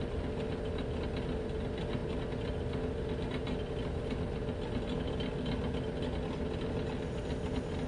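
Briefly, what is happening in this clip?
Metal lathe running with a boring bar cutting the bolt-nose recess into the face of a Remington 700 steel receiver, a steady machine hum and cutting noise.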